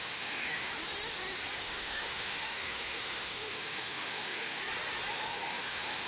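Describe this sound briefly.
Radio-controlled cars running on an indoor off-road track, their motors whining up and down in pitch with the throttle, over a steady hiss.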